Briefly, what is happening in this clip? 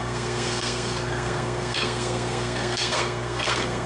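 Cleaning rod being run back and forth through a rifle barrel with a wet patch: scattered light clicks and taps of the rod against the bore guide and action, about seven in all, over a steady low hum.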